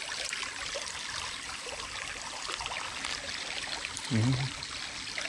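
Shallow creek water trickling steadily over a gravel riffle. About three-quarters of the way through, a short low hum from a man's voice is the loudest sound.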